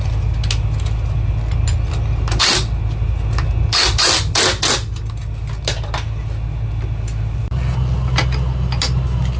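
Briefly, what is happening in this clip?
Sharp metallic clicks and clinks, some single and some in quick clusters, as the steel hooks and threaded rods of a coil spring compressor are handled and fitted onto a strut's coil spring, over a steady low hum.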